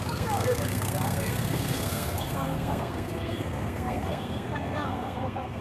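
Busy street-market background: scattered voices talking, over a steady low rumble of road traffic.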